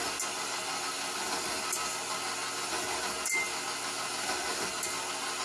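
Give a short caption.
KitchenAid bowl-lift stand mixer's motor running steadily, its flat beater turning in an empty stainless-steel bowl.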